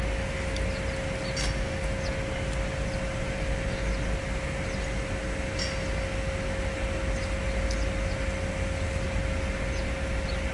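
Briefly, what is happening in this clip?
Low, steady engine rumble with a steady hum above it and a few faint clicks.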